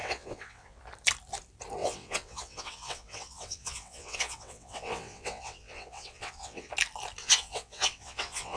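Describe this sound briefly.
Crunching and chewing of a crisp breaded, deep-fried pork cutlet (tonkatsu): an irregular run of sharp crunches.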